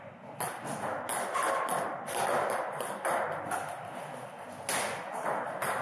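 Table tennis ball clicking off paddles and the table in a rally: sharp ticks every fraction of a second at an uneven rhythm, thinning out for a moment in the middle.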